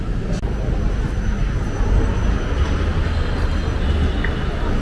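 City street traffic: a steady low rumble of passing vehicles, cutting in about half a second in after a moment of restaurant room noise.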